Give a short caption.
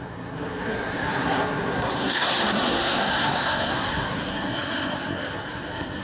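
Storm waves breaking against a stone harbour wall and sluicing across the cobbled quay, with wind on the microphone.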